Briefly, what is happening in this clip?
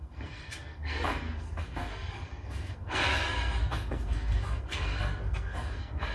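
A woman's heavy, gasping breaths, one after another, as she recovers out of breath from a set of burpees, over a steady low hum.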